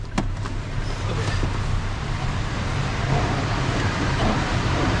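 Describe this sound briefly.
Steady low rumble of idling cars and traffic in a covered, concrete-roofed driveway.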